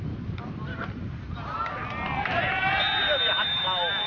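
Footballers shouting over one another in a goalmouth scramble, with a referee's whistle blowing one long steady blast about three seconds in, over a low outdoor rumble.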